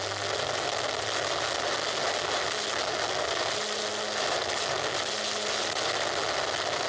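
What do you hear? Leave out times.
Electric model airplane's E-flite Power 90 brushless motor and 17×10 propeller running steadily under power, heard from an onboard camera with wind rushing over the microphone as the plane takes off from grass and climbs into a bank.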